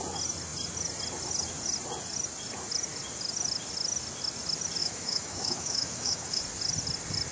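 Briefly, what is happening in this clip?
Chirping insects: a steady high-pitched trill.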